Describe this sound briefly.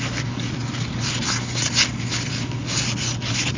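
Trading cards rustling and scraping against one another as a stack is thumbed through by hand, faint and continuous.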